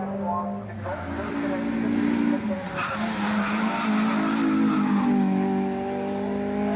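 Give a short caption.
Renault Clio race cars running hard at high revs as they corner and accelerate uphill past the camera, one car after another, the engine note jumping in pitch several times with gear changes.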